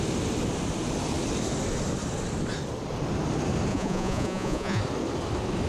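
Whitewater cascade rushing steadily, a loud even noise of falling and churning water.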